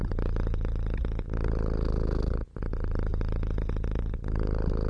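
Domestic cat purring loudly and close up, a rapid pulsing rumble that breaks off briefly with each breath, about every one to two seconds.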